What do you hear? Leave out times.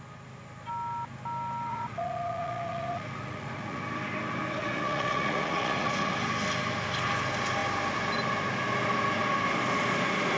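Freight train led by a GE ES44AC diesel locomotive approaching and crossing a bridge.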